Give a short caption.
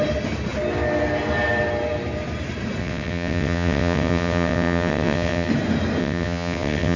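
Norfolk Southern freight locomotive sounding its air horn in a series of blasts as it approaches.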